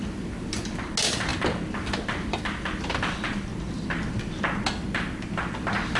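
Chalk tapping and scratching on a blackboard in quick, irregular strokes as words are written, with a sharp tap about a second in the loudest. A steady low hum runs underneath.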